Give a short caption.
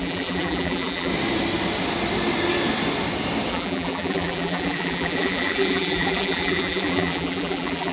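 Steady train noise inside an MTR East Rail line SP1900 electric train standing at a platform with its doors open, with a few faint held whining tones.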